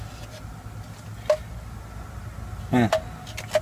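AeroPress coffee maker's plastic parts being handled: one sharp click about one and a half seconds in, then a couple of lighter clicks near the end, over a low steady hum.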